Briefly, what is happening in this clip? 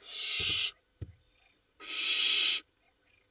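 Barn owl nestlings giving their long hissing 'snoring' calls, the food-begging call of barn owl chicks.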